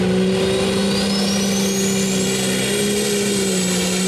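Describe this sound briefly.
Super modified four-wheel-drive pulling truck with a Dodge Ram body running under full power as it drags the weight sled.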